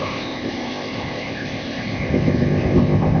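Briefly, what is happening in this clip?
An intermodal container freight train passing close by.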